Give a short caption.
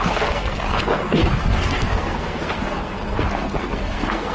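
Sea waves washing and wind at the shoreline.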